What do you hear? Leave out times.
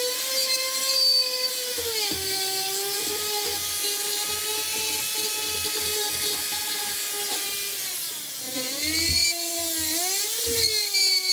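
Foredom flex-shaft rotary tool spinning a Saburrtooth carbide burr against catalpa wood: a motor whine over a gritty grinding hiss.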